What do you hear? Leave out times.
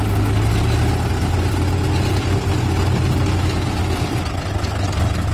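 Swaraj 843 XM tractor's diesel engine running steadily while driving, heard from the driver's seat as a strong, even low hum.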